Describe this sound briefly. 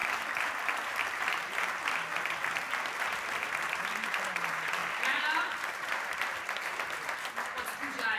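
Large crowd applauding: a long, steady round of clapping, with a few voices calling out now and then.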